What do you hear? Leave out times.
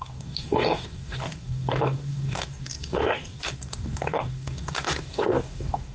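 Aluminium can of non-alcoholic beer opened with a few sharp snaps of the pull-tab.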